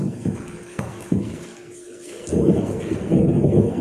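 Low, dull thumps and rustling of a cordless microphone being handled and passed to a reader, growing denser and louder a little past halfway, over a faint steady hum.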